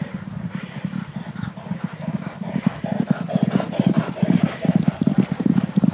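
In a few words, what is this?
horse hooves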